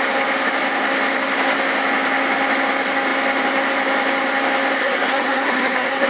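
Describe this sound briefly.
Horizontal-spindle Cincinnati milling machine running steadily while its form cutter mills a spline into a 4340 steel axle shaft: a loud, even machine hum with a steady cutting rasp.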